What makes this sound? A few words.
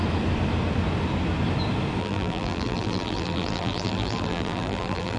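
ambient rumble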